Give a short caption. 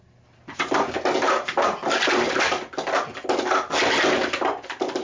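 A few separate sharp clicks.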